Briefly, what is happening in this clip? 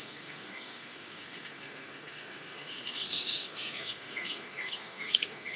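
Baya weavers chattering in bursts of rapid chirps over a steady, high-pitched drone of insects.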